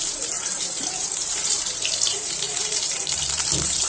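Chicken nuggets deep-frying in hot oil in a wok: a steady high sizzle with fine crackles. There is a low knock near the end as the wire skimmer goes into the pan to lift the nuggets out.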